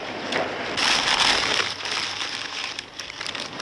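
Newspaper being unwrapped and crumpled by hands, rustling and crinkling, loudest from about a second in.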